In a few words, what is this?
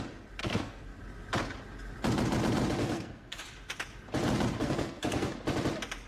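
machine gun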